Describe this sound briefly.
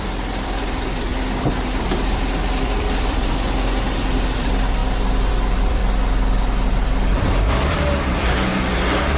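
Mitsubishi Pajero Sport Dakar's four-cylinder turbodiesel idling.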